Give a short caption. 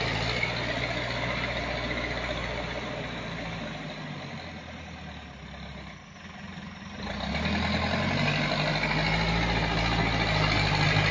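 Backhoe loader's diesel engine working as the machine pushes and spreads soil and gravel with its front bucket.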